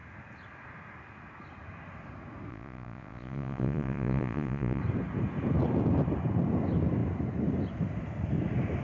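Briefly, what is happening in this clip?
Airliner flying low overhead.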